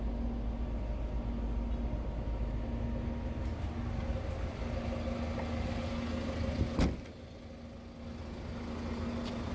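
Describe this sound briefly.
2014 Hyundai Tucson idling steadily.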